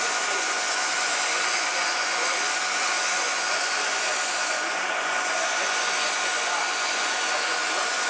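Metal lathe running at a steady speed with a constant whine, a steel bar spinning in the chuck. A cloth held against the turning bar adds an even rubbing hiss as it is polished.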